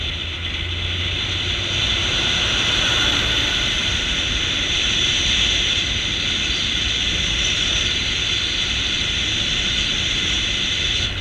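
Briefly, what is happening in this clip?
Motorcycle riding at speed, heard from a camera mounted on the bike: rushing wind noise over the microphone with the engine's low hum beneath.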